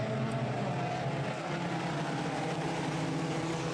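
A pack of Bandit-class stock race cars running together, the engines of many cars overlapping in a steady drone as the field goes through a turn.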